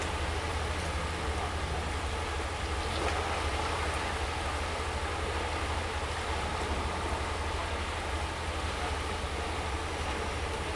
山豬溝, Hsiao Liouciou Island - Waves and tides
Waves and tides
Zoom H2n MS +XY
Pingtung County, Taiwan, November 2014